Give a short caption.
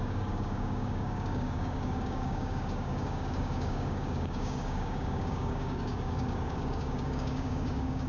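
1971 Crown Super Coach tandem-axle school bus driving, heard from inside the cabin: a steady engine drone with road noise. A few short sharp clicks and rattles from the bus body come through.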